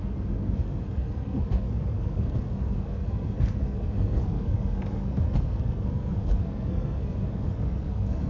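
Steady low road and engine rumble inside a moving car's cabin, with a few faint clicks.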